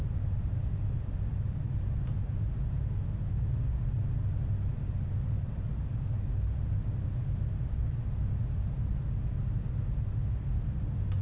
Bibliothek Wirtschaft & Management @ TU Berlin Hauptgebäude - Enter Bib Wirtschaft & Management